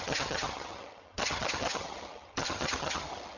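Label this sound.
pistol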